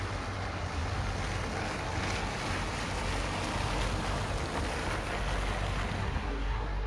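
Steady rushing noise of wind, with low buffeting on the microphone, and a car's tyres hissing on the wet road as it drives past; the noise swells a little in the middle.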